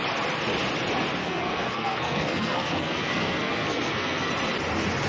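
Log debarking line running: the infeed conveyor and debarker make a loud, steady mechanical noise with no clear rhythm.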